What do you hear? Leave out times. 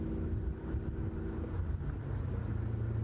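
2005 Cadillac CTS-V's LS6 V8 through a custom 3-inch exhaust (long-tube headers, X-pipe, SLP Loud Mouth II mufflers), heard from inside the cabin. It pulls through the gears.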